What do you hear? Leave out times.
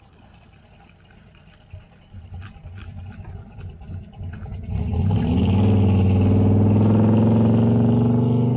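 A classic green muscle car's engine.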